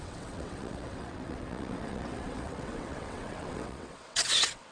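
Steady outdoor wind noise, then near the end a single short, sharp smartphone camera shutter click as a selfie is taken.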